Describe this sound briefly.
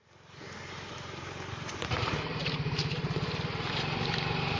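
Small motor scooter engine running as it rides along a rough dirt track, a steady fast putter with scattered clicks and rattles.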